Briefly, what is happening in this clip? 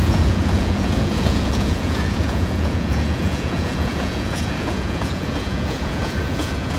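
Freight train's tank cars and centerbeam flatcars rolling past.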